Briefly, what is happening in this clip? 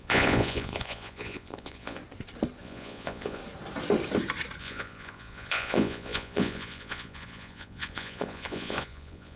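Cardboard being cut and scraped with a small utility knife on a wooden workbench to cut out a template, with handling rustles and a few sharp knocks as parts are moved on the bench.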